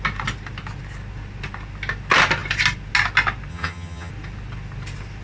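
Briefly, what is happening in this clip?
Hard plastic parts of a tower fan's stand clicking and knocking as they are handled and fitted onto the fan body.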